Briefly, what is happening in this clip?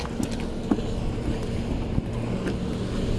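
Boat engine running steadily with a low hum, kept on to hold position.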